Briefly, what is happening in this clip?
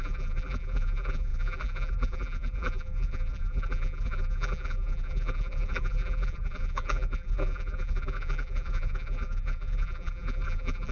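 Mountain bike rolling over a loose, rocky gravel track, picked up by a camera mounted on the bike: a loud, steady rumble and rattle of tyres on stones and frame vibration, with constant small ticks.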